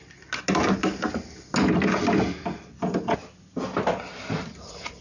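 Irregular clunks and rattles of handling: four or five separate knocks in quick bunches, quieter near the end.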